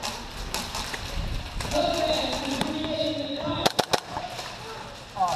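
Airsoft gun shots: three sharp cracks about three and a half seconds in, then a quick burst of cracks near the end, from a gas blowback airsoft submachine gun (KWA MP7) and other guns nearby. Before the shots, voices are heard shouting.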